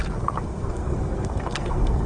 La Mailleraye-sur-Seine, France - High tide
Sounds of the Seine river, during the high tide. Water is flowing in the wrong way (going to Paris).